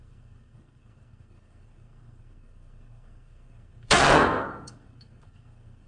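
A single shot from a Smith & Wesson semi-automatic pistol about three and a half seconds in: a sharp report with a short reverberant tail dying away in the enclosed indoor range, followed by a few faint clicks.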